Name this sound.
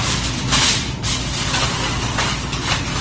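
aluminium foil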